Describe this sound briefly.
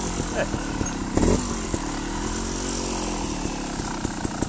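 Trials motorcycle engine ticking over with an uneven popping beat and blipped several times.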